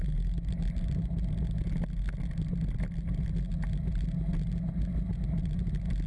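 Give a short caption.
Steady low rumble of wind buffeting the mic and tyres rolling on a dirt and gravel track, picked up by an action camera on a moving mountain bike.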